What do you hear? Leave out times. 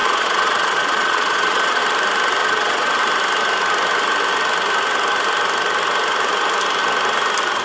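Steady whirring and clatter of a running film projector.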